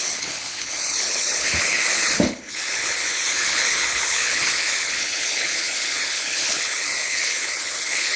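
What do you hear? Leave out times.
Aerosol spray-paint can hissing as paint is sprayed onto cut MDF pieces.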